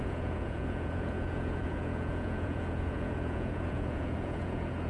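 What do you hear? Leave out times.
Motorbike engine running steadily at cruising speed, with road and wind noise, heard from the rider's handlebars.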